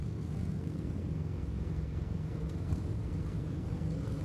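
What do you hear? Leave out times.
Cruiser motorcycle engines running steadily at road speed, with wind rush, heard from a moving bike in a group ride.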